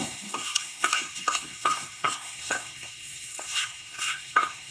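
Wooden spatula scraping and knocking fried garlic out of a wok into a pot of boiling soup: repeated sharp scrapes, about two a second, over a steady hiss from the pot.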